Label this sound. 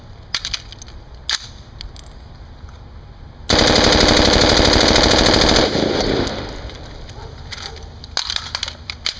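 rifle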